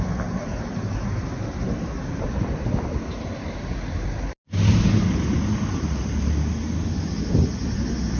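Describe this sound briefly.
Outdoor street ambience: a steady low rumble of road traffic and car engines.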